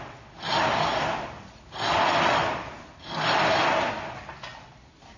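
Heavy stage curtain being pulled closed in repeated strokes: four long fabric swishes about every second and a quarter, fading out near the end.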